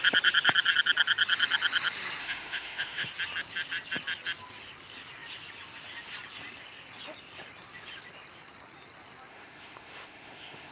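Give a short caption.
An animal calling in rapid trains of pulses: a few short bursts.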